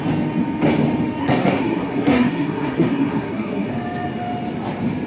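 Indian Railways sleeper coaches rolling past, their wheels clacking over rail joints in a regular beat a little more than once a second over a steady rumble. The clacks weaken after about three seconds.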